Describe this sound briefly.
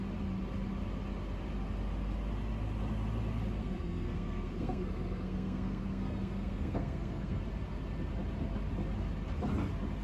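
Scania K230UB city bus heard from inside the passenger cabin while driving: its five-cylinder diesel engine running under the floor with a steady rumble of road and drivetrain noise, the engine note rising and falling as the bus speeds up and eases off.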